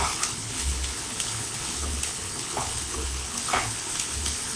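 Wooden spatula stirring onions and curry leaves frying in a nonstick pan: a faint sizzle with light scraping clicks every half second or so and soft low bumps of the pan.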